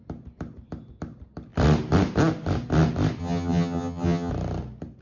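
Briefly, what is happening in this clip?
Cordless 21 V drill, fitted with a new trigger switch and battery BMS, running in a series of trigger bursts.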